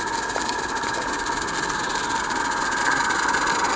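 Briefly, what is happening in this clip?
Garden-scale live-steam locomotive running, a steady hiss of steam with a steady whine over it, growing slowly louder as it comes closer.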